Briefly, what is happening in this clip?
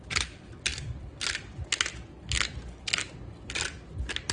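Disposable black peppercorn grinder being twisted by hand.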